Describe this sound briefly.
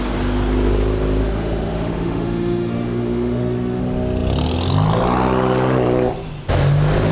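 Volkswagen Golf hatchback engines pulling away.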